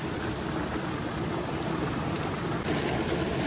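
Shallow rocky stream trickling steadily over stones.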